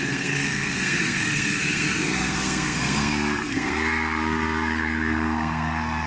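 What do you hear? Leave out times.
Puch moped two-stroke engines running.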